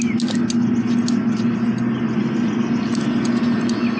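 A steady low hum at one constant pitch, with scattered light ticks and a brief high chirp near the start.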